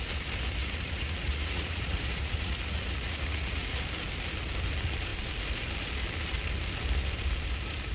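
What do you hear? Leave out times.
Heavy downpour of rain hitting a moving vehicle's roof and windshield, heard from inside the cabin as a steady hiss over a low engine and road rumble.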